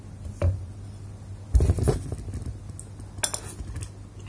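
A few scattered clicks and knocks of a wooden spoon and a plate being handled as stew is spooned out for tasting, with a dull thump about two seconds in and a sharper clatter about a second later.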